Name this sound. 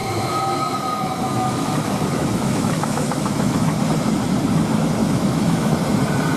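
train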